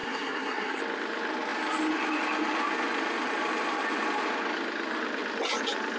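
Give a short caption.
Kubota compact tractor's diesel engine running steadily.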